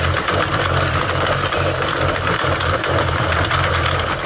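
Sentro circular knitting machine being hand-cranked: its plastic needles clicking and rattling round the cam track in a steady, rapid mechanical clatter.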